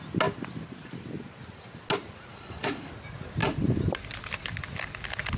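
Sharp knocks of steel dishes: paste is tipped from a steel bowl onto a steel plate. There are four loud knocks in the first four seconds, then a run of lighter, quicker clicks.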